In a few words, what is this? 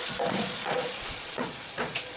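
spatula stirring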